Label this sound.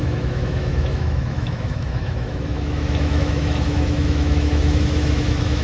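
lorry engine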